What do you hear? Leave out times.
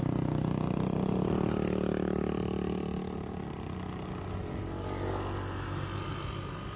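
An engine running steadily.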